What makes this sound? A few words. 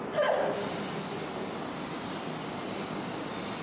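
spray can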